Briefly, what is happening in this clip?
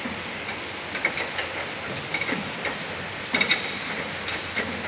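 Light, irregular metallic clicks and taps of hand tools working on an escalator's step chain and rollers, over a steady background hiss.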